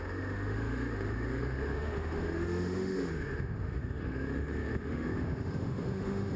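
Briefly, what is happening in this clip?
Bashan Storm motorcycle engine accelerating hard through the gears.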